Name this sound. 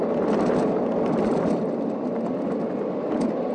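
car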